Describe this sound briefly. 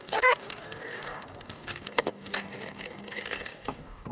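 Plastic wiring-harness plugs being pushed and locked onto a furnace control board.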